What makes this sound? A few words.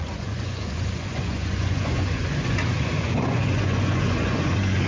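frying fish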